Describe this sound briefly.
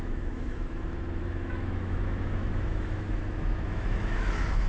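Road noise inside a moving car's cabin.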